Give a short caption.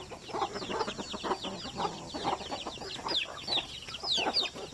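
A flock of chickens clucking busily while feeding on scattered grain, with a rooster crowing.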